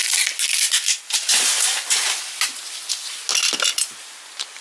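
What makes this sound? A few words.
plastic wrap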